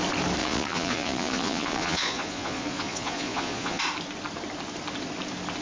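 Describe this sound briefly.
Kittens eating together from one bowl: a dense, steady patter of small wet chewing and lapping clicks.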